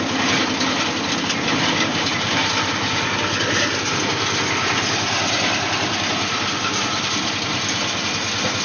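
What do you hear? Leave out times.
Engine-driven areca nut dehusking machine running steadily while it dehusks oven-dried young areca nuts.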